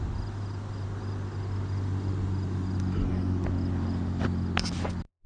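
Night insects chirping in an even, repeating rhythm over a steady low hum, with a few sharp clicks about four and a half seconds in, then a brief dropout.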